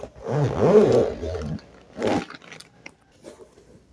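Plastic chip bag crinkling as it is pushed into a backpack pocket, the loudest rustling about a second in, then a shorter rustle a little after two seconds.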